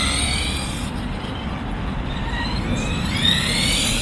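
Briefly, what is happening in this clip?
Electric RC trucks driving on a track, their motors whining up and down in pitch as they speed up and slow.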